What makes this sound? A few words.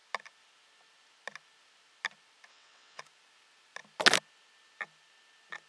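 ticks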